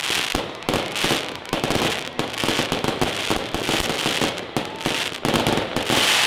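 Fireworks going off in quick succession: a dense run of sharp cracks and pops over a steady crackle.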